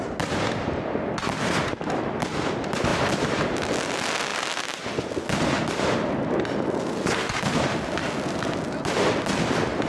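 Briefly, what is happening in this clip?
Aerial fireworks going off without pause: a dense, continuous run of bangs, pops and crackling from shells bursting overhead.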